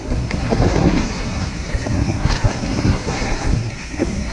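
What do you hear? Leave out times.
Mountain bike riding fast down a dirt trail: wind rushing over the microphone and tyres rumbling over the ground, with frequent knocks and rattles from the bike over bumps.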